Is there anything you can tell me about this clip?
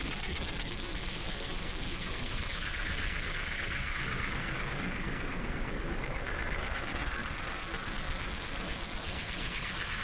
This happened by accident: Some stuck notes in a Vitalum patch with alots delay and white & perlin noise LFOs.